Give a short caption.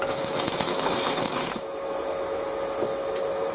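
Stick (arc) welding on a steel frame: the arc crackles and sizzles in repeated bursts as tack welds are laid.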